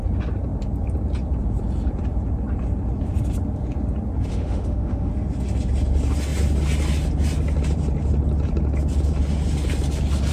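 Steady low rumble of an idling car, heard from inside its cabin, with faint chewing and small soft crackles from a man eating a wrap.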